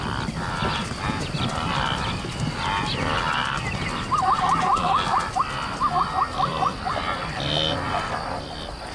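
Wild animals calling in open grassland at night, including a quick run of about ten short, repeated calls between about four and six and a half seconds in.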